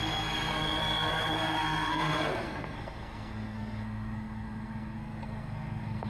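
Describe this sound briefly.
Hexacopter's electric motors and propellers humming steadily while it hovers.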